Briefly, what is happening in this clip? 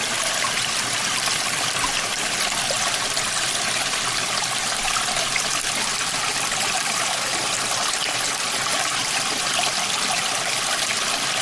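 River water trickling steadily along the bank, a soft even rush.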